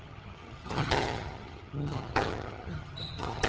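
Squash rally: the ball is struck by racquets and hits the court walls in sharp knocks about a second apart, with one heavier thud about halfway through. Short high squeaks of shoes on the wooden court floor come near the end.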